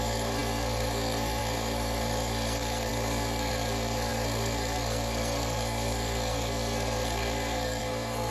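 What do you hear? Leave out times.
Central Pneumatic 21-gallon 2.5 HP oil-lubricated air compressor running steadily under load with a constant mechanical hum, building tank pressure on newly replaced reed valves.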